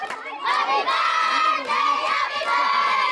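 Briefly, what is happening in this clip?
A group of children shouting together in loud phrases, with hand-clapping mixed in.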